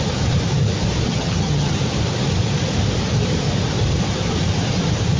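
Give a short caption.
Wide curtain waterfall pouring into its pool: a steady, even rush of falling water.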